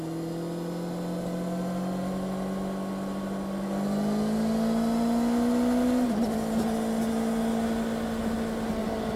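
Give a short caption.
Honda CB650R's inline-four engine pulling on the road.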